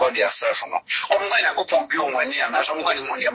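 Speech only: a caller talking steadily over a phone line, with brief pauses between phrases.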